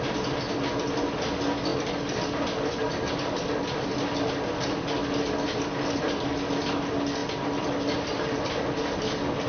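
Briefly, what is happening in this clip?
Antique flat-belt-driven engine lathe running off a line shaft while taking a thread-cutting pass, a steady mechanical running sound with two steady hum tones and a rapid patter of light clicks.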